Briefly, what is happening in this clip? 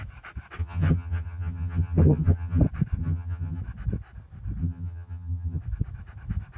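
A dog panting hard close to the microphone, in bouts of quick breaths with quieter pauses between.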